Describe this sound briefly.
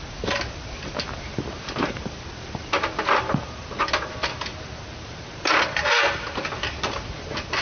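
Irregular knocks, taps and clatters of lumber and tools being handled while framing a wooden shed, with no steady rhythm.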